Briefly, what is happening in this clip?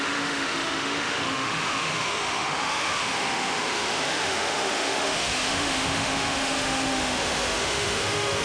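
Multi-engine unlimited-class pulling tractor at full throttle hauling the weight sled.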